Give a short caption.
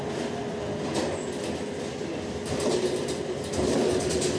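Cabin sound of a LiAZ-6274 electric bus under way: the electric drive's whine rises in pitch as the bus speeds up, over a steady hum and road rumble. A few knocks and rattles come through the cabin.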